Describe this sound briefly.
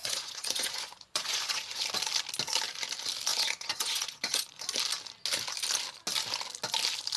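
Boiled freshwater snails in their shells clattering against each other and the stainless-steel bowl as the snail salad is tossed with a spoon, in a dense, continuous clinking rattle.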